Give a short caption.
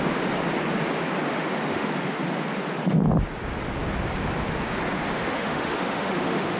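Shallow surf washing in and out at the waterline, with wind on the microphone.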